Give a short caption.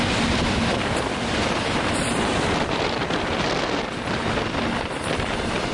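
Double-stack intermodal train passing close by, its wheels running over the rail joints, with strong wind buffeting the microphone.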